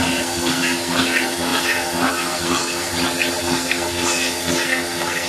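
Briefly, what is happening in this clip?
Maxwell VWC 1200 vertical windlass running unloaded on its 12-volt electric motor and gearbox: a steady motor hum with a whirring hiss at an even level.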